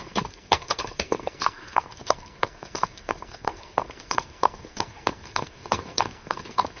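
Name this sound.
horse hooves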